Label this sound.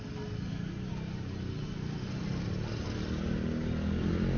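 vehicle engine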